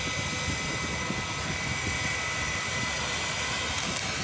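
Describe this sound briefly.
Jet engines of an Airbus A320-family airliner on approach and landing: a steady rumble under several high whining tones.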